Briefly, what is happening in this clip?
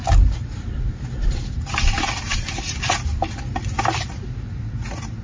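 Small scratchy scrapes and rustles that come and go.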